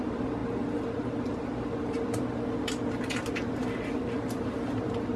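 A steady low hum runs throughout, with a few light clicks and scrapes of a metal spoon scooping diced avocado out of its skin, mostly between about one and a half and four and a half seconds in.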